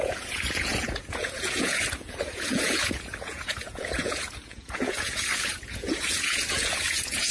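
Irregular rustling and footsteps through grass, with handling noise on the phone's microphone, and a few brief pitched squeaks mixed in.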